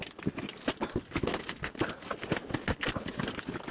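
Cardboard shipping box being handled and worked open by hand: scattered short knocks, taps and scrapes of cardboard, several a second, with a sharper knock near the end.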